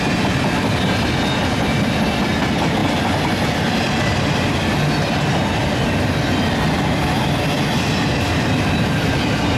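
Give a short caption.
Double-stack intermodal freight cars rolling past close by: a loud, steady rumble of steel wheels on the rails.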